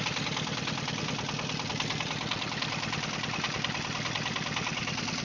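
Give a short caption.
A wooden boat's engine running steadily, with a rapid, even beat.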